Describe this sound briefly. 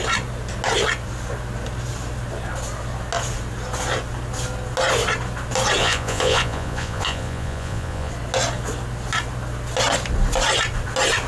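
Scattered light clinks, taps and short scrapes of a spoon against ceramic bowls and a plate as chopped garlic, onion and leeks are scraped onto minced chicken.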